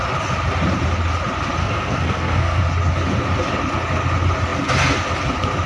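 Diesel engines of container trucks idling with a steady low hum. A short hiss comes about four and a half seconds in.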